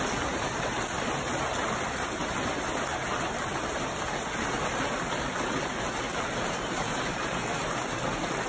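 Hailstorm: a dense, steady hiss of hail and rain coming down hard, cutting in a moment after the start.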